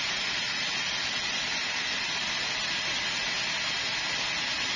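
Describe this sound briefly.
Sawmill band saw running and ripping a squared keruing timber, a steady hissing rasp of the blade through the wood.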